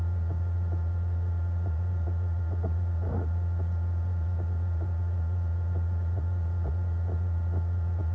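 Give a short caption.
Steady low electrical hum with a ladder of fainter steady tones above it, and a few faint soft ticks.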